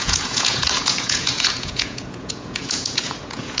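Foil wrapper of a Pokémon TCG booster pack crinkling as it is handled in the hands. Crisp crackles come thick in the first two seconds and thin out after.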